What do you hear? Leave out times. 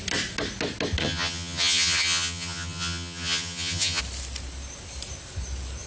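Hatchet head hammering wooden stakes into sandy ground.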